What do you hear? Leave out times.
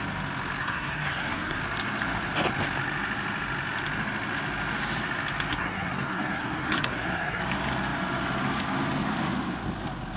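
Land Rover Defender engine running steadily as the truck crawls along a rough off-road track, heard from inside the cab, with occasional short knocks and clicks.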